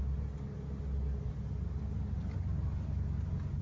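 Low, steady rumble of a vehicle engine running, with a few faint clicks.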